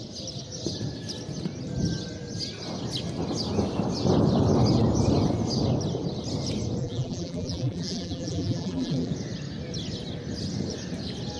Soundscapes > Nature
Thunderstorm-Sound-2
Recorded this just right before it rains, great for making a video or even as an Envirement audio for your games !!